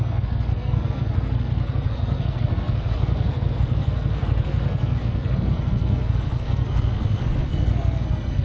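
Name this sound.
siren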